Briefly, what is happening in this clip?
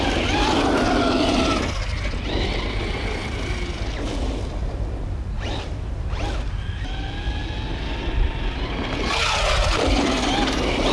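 Traxxas Rustler 4x4 RC truck driving on a loose dirt track: the whine of its electric motor rises in pitch as it accelerates, over the hiss of tyres on dirt.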